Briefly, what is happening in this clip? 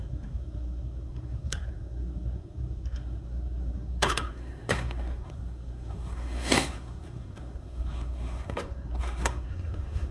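A lock pick and tension wrench working the pins of a Medeco lock cylinder: scattered light metallic clicks and short scrapes, about half a dozen.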